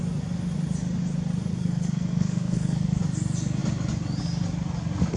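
A steady low engine drone runs throughout, with short high chirps scattered over it.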